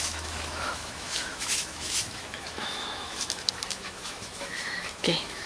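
Spanish water dog panting close by, a run of short, irregular breaths.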